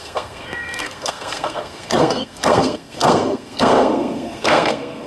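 Meat cleaver chopping through lamb ribs on a wooden chopping block: a string of sharp chops, the heaviest in the second half. A short cat meow just over half a second in.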